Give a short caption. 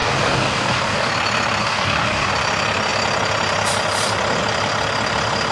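A diesel truck engine runs steadily.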